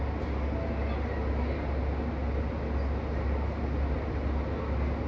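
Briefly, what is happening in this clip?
Steady hum and noise of a JR Kyushu 813 series electric train standing at a station platform with its equipment running, with no distinct events.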